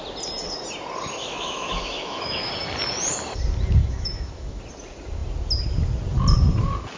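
Outdoor ambience with birds: a few short, high, upward-gliding chirps over a soft hiss. About halfway through, gusts of wind start buffeting the microphone with a low rumble.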